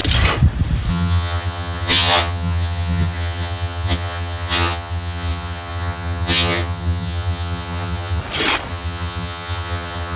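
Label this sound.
wok stirring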